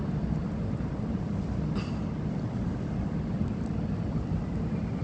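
Steady low outdoor rumble, with a single short click about two seconds in.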